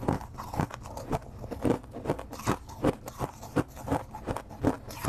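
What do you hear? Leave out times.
Close-miked biting and chewing of a block of soft, blue-flavoured freezer frost: a dense, continuous run of crisp crunches.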